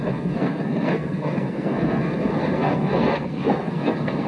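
Steady rushing of wind and sea water under a sailing yacht.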